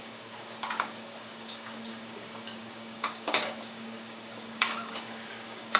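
Metal clinking and knocking as the splined stub of a Polaris Sportsman's front CV axle is worked into the wheel bearing in the steering knuckle: a few sharp separate clinks, the loudest two near the end, over a steady low hum.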